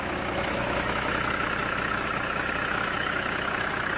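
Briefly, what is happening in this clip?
2008 Cummins ISX 14.9-litre inline-six diesel engine idling steadily on a test stand.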